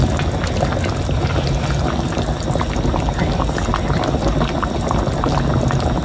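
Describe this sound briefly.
Chicken curry boiling in a large pot: a steady, faint bubbling with many small pops.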